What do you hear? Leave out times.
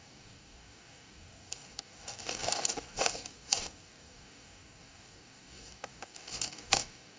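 Irregular crackling and rustling of dry twigs and leaf litter.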